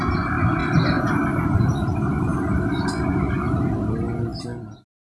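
A steady low rumble, like machinery running, that cuts off suddenly about four and a half seconds in.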